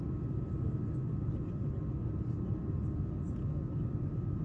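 Airliner's engine and airflow noise heard inside the cabin during takeoff: a steady low rumble with a thin steady whine above it.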